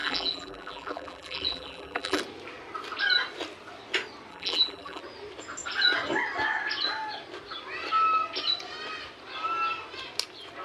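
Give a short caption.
Domestic chickens clucking.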